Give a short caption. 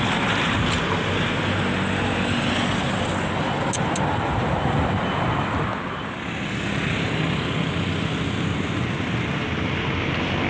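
Steady engine rumble.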